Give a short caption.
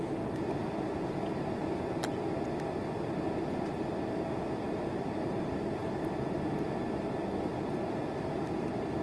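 Jet airliner cabin noise on final approach, heard from a window seat: a steady roar of engines and rushing air, with a faint high steady tone on top.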